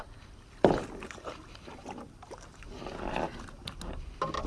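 A hooked snook being landed over the side of a boat: a sudden loud slap about half a second in, then scattered knocks and rustling over a steady low rumble.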